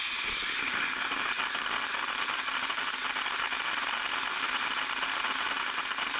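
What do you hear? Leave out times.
Dry ice blasting gun running with a loud, steady hiss of compressed air and dry ice pellets, stripping a decal.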